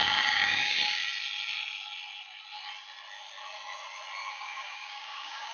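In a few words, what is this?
angle grinder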